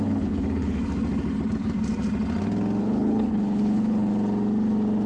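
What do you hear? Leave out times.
Sport quad ATV engine running close up.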